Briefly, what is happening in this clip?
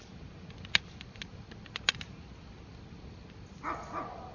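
Wood fire crackling in a fire pit, with several sharp pops.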